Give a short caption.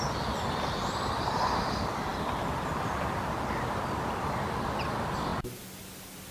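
Outdoor ambience fades in out of silence: a steady background noise with a few brief bird chirps.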